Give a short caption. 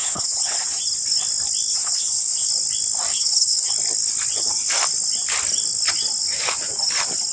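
Insects, crickets or similar, trilling steadily at a high pitch.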